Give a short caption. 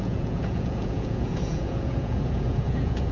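Yutong ZK6118HGE city bus under way, heard from inside the passenger cabin: steady engine running and road noise, the engine note wavering a little with speed, with a few faint clicks and rattles.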